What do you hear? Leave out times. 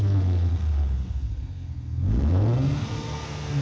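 A Mazda 6's 2.0-litre four-cylinder engine revving through a Flowmaster Super 44 muffler.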